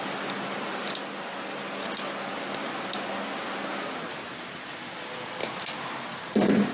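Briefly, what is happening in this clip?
Hand-tool clicks and small metallic clatter from crimping ring terminals onto speaker cable.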